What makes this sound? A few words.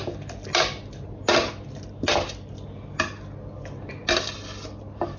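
kitchen tongs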